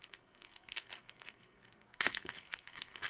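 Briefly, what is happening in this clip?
Foil wrapper of a Bowman Platinum baseball card pack crinkling as it is picked out of the box.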